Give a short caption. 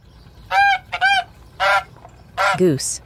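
Goose honking.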